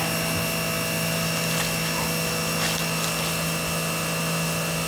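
A steady hum with several fixed tones, and one faint click about three seconds in.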